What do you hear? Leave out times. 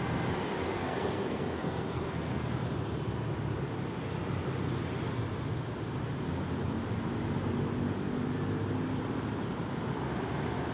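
Motorcycle engine running steadily at cruising speed, mixed with wind rushing over the helmet-mounted microphone and the hum of surrounding motorcycle traffic.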